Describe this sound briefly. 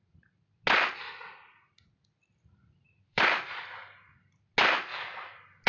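Six shots from a Beretta 950B Minx pistol firing .22 Short, each a sharp crack with a short echo.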